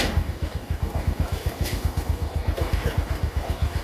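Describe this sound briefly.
2009 Suzuki Shogun RR moped engine idling with a fast, even putter.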